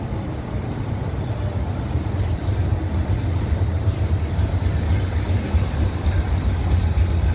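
Highway traffic: a loaded truck and a bus approaching, their engine and tyre rumble growing louder about a third of the way in.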